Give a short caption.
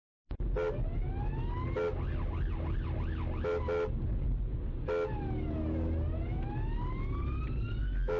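Police car siren heard from inside the pursuing car, wailing up and down in long glides with several short blaring horn-like blasts between, over the car's engine and road rumble.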